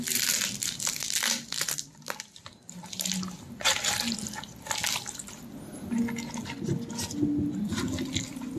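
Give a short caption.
Fresh coriander and green chillies being handled and dropped onto marinated chicken in a banana-leaf-lined clay pot.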